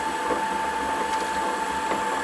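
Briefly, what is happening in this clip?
Small lathe running with a steady whine while a parting tool cuts off a piece of acetal (Delrin) rod.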